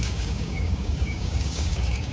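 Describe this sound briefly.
Paper pages of a hardcover Dingbats journal being turned and smoothed by hand, rustling and flapping a few times.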